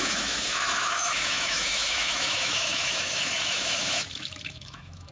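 Hose spray nozzle jetting water onto a toy in a plastic basket: a loud steady hiss of spray that cuts off suddenly about four seconds in.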